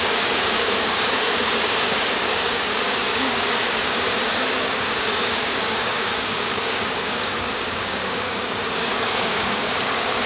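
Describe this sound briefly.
A swarm of honeybees buzzing steadily around an opened wooden hive box as a low, even hum.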